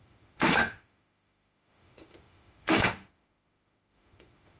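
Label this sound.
staple gun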